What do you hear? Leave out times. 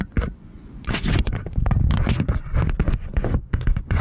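Irregular scraping, rubbing and crackling against the microphone, over a low rumble, coming and going in uneven spurts.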